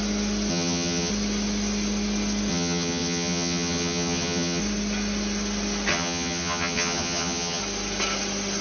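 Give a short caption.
Corn cob grinder machine running steadily with a constant hum while dry corn cobs are fed into its hopper, with a few short sharp knocks along the way.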